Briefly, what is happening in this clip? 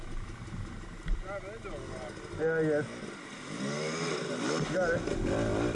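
Enduro dirt bike engine revving up and down as the bike splashes through a rocky creek.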